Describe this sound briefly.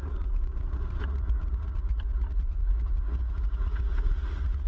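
Sportfishing boat's engines running steadily under heavy wind rumble on the microphone, with a few light knocks from the cockpit.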